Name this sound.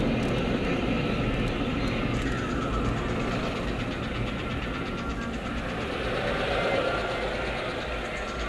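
car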